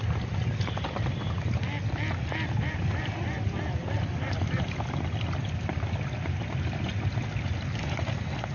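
Steady low rumble of wind on the microphone, with a run of short, quickly repeated animal calls about one and a half to two and a half seconds in.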